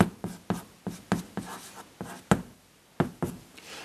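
Chalk writing on a blackboard: a run of about a dozen sharp taps as the chalk strikes the board stroke by stroke, a few a second, with a short pause about three seconds in.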